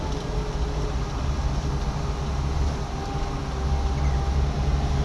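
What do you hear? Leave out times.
Vehicle engine and road noise heard from inside the cab while driving: a steady low rumble, with a faint whine that slowly drifts up and down in pitch.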